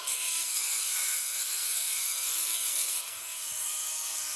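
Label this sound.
angle grinder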